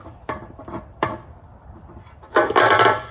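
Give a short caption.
Hand work on a scooter's plastic fuel tank area.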